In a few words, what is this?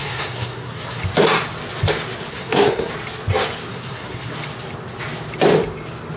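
staff taps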